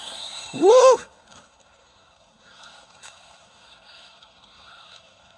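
A man gives one loud whoop about a second in. Under it and after it, the Carson Mega Duster 1:10 electric RC monster truck's motor whines faintly, rising as the truck accelerates away across asphalt.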